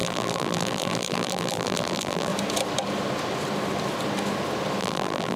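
A steady mechanical drone with a low hum, and a run of small sharp ticks in the first three seconds from a screwdriver tightening a wire's crimped ferrule into a circuit-breaker terminal screw.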